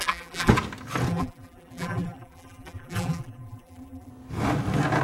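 Handling noise: the plastic housing of an LED exit sign and its power cord being moved, knocked and slid on a wooden workbench, in irregular clatters and scrapes with a busier run near the end.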